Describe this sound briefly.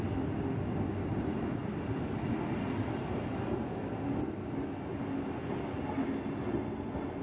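Sydney Trains Tangara electric suburban train moving past along the platform.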